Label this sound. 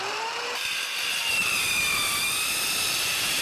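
circular saw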